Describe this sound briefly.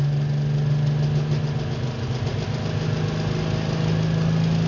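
Super stock diesel four-wheel-drive pulling truck's engine running hard under load.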